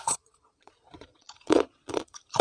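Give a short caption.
Biting into and chewing a brittle smoked clay cup.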